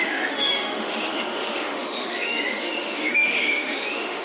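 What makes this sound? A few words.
songbird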